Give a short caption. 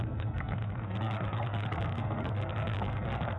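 Steady loud rumble of wind and trail vibration picked up by a handlebar-mounted action camera in a waterproof housing as a mountain bike rolls over a dirt trail, with a constant low drone underneath.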